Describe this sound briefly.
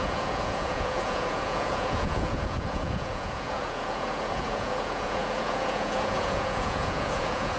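Tractor driving a forage loader wagon's unloading mechanism as chopped grass silage is discharged onto a heap. The engine and the wagon's beaters and floor chain make a steady mechanical drone with a constant whine.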